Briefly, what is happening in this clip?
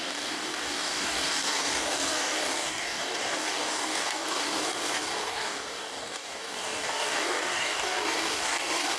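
H0-scale model train running on the layout: a Lima BR E151 electric locomotive's motor and its plastic-wheeled wagons rolling and rattling over the track.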